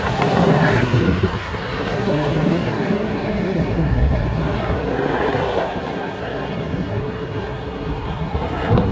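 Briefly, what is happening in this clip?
A Class 37 diesel-hauled train of passenger coaches running away down the line. The rumble of wheels on the rails and the diesel engine fade gradually as it recedes.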